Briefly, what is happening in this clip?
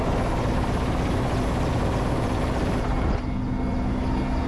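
Helicopter turbine engines and rotor running steadily, heard from inside the cabin with the side door open: a loud, continuous din with a low steady hum over it.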